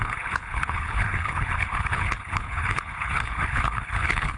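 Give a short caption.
Wooden sledge runners sliding fast over packed snow: a steady hiss with a low rumble from the bumps in the track, mixed with wind on the microphone.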